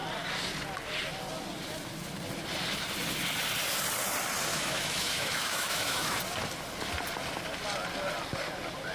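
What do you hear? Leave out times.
Distant voices of spectators, with several swells of hissing, rushing noise.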